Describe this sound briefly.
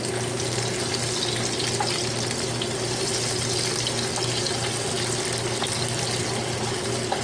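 Onion and pork sizzling in oil in a nonstick frying pan, with scattered light clicks from a wooden spatula stirring against the pan, over a steady low hum.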